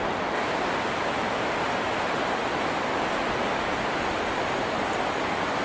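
Steady, even rushing of water, like a mountain stream or waterfall, with no breaks or changes.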